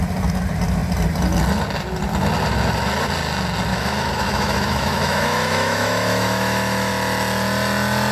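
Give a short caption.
Competition pulling tractor's engine, loud throughout.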